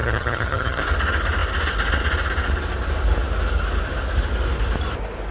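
Steam tank locomotive hauling a coach past, a steady rumbling running noise. The sound changes abruptly about four and a half seconds in, losing its upper part.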